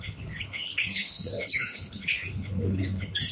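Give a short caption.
Several songbirds chirping and singing in short, overlapping calls.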